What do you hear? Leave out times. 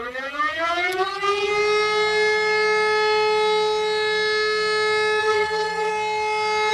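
Siemens E57 electromechanical siren starting up for the first tone of the 'Feueralarm' fire-brigade signal in a monthly siren test.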